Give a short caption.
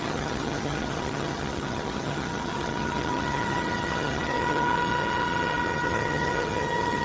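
Hurricane wind blowing as a steady, dense rush of noise.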